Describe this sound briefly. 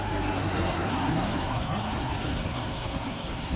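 New Holland four-wheel-drive tractor's diesel engine running steadily.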